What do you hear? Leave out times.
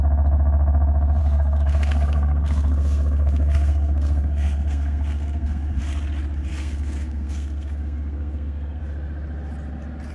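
High-mileage Acura Vigor's 2.5-litre inline-five on a cold start.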